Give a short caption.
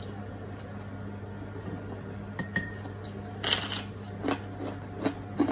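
Someone eating at a table: scattered small clicks and clinks of dishes and a glass bowl.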